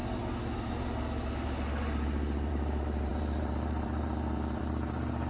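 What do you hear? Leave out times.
6.2-litre turbo-diesel V8 of a squarebody K20 pickup running under way, heard from inside the cab. Its note changes pitch and dips several times.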